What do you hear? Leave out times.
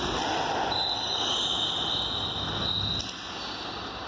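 Steady background noise in a squash court, with a few light thuds of a squash ball between points.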